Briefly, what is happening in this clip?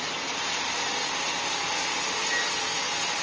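Band sawmill blade cutting lengthwise through a rotten, worm-holed teak log: a steady rasping hiss of the blade in the wood.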